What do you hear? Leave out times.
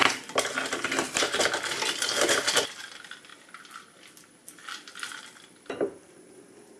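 Ice and a metal spoon clinking in a drinking glass.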